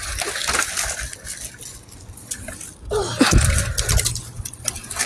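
A wooden stick scraping and knocking among prickly pear cactus pads as nopales are pried off, with scattered light rustles and clicks and one louder thump about three and a half seconds in.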